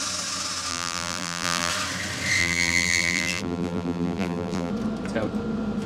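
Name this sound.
bandsaw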